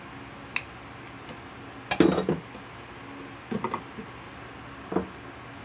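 Hand work with a roll of black vinyl electrical tape and wire cutters: a sharp click about half a second in, a short loud rasp of tape being pulled off the roll a little later, then a few quick clicks and one more near the end as a strip is cut and handled.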